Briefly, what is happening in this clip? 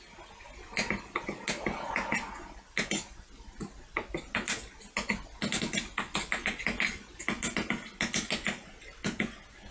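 Tactile push-button switches on a hex matrix keypad clicking as keys are pressed one after another at an uneven pace, sometimes in quick runs.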